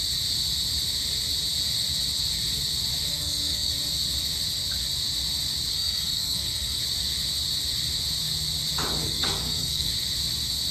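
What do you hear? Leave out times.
Insects, such as crickets, chirring steadily at dusk in one continuous high-pitched drone.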